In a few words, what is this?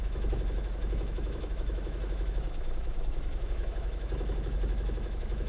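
embroidery machine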